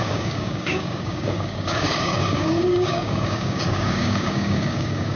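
Torn roti pieces in a steel pot of sugar-and-ghee syrup sizzling softly over a wood fire as a hand mixes them, with a few sharp clicks about a half, one and a half and three and a half seconds in.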